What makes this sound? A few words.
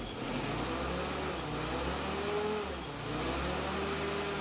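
car engine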